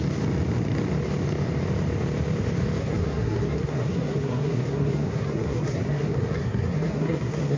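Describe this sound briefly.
Motorcycle engine running steadily at cruising speed, heard from the seat while riding.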